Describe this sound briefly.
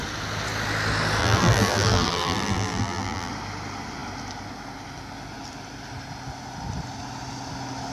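Articulated diesel city bus driving past while climbing a hill.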